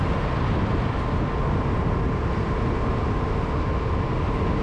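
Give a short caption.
Steady road noise of a vehicle travelling along a city street amid traffic, with constant engine tones.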